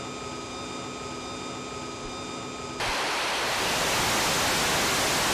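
Pratt & Whitney F119 afterburning turbofan running on a test stand, pushed to maximum power. It begins as a steady hiss with faint whining tones, then about two and a half seconds in turns abruptly to a much louder, even rushing noise of the engine in full afterburner.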